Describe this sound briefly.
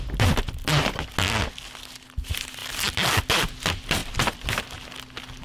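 Protective plastic film being peeled off a sheet of clear acrylic: rapid, irregular sharp crackling and snapping as the film pulls away and crumples, a little jarring.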